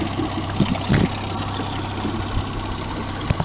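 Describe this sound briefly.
Boat outboard motor idling steadily at trolling speed.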